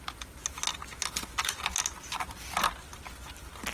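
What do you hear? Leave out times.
Green plastic puzzle toy clicking and rattling as a kitten works at its domed cups and sliding disc: irregular clusters of short plastic clicks and knocks with pauses between.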